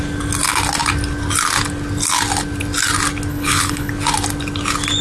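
A person chewing crisp deep-fried dried anchovies (ikan bilis goreng kering), about seven crunches spaced half a second to a second apart. The crunch is the sign that the anchovies have stayed crisp.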